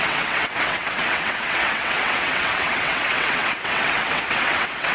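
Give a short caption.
Heavy rain pouring steadily onto wet ground and standing water, a dense even hiss, with a few sharper drop hits late on.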